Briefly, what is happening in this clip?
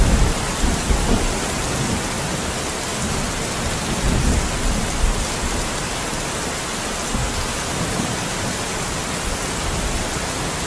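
Steady rain with thunder.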